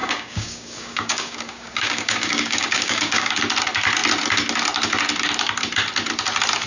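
Fast typing on a Redragon K552 tenkeyless mechanical keyboard with non-clicky switches. A few scattered keystrokes come first, then a dense, continuous run of key strikes starts about one and a half seconds in and goes on until near the end.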